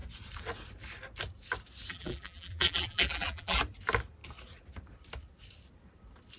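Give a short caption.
Paper tearing and scraping along the edge of a clear acrylic ruler.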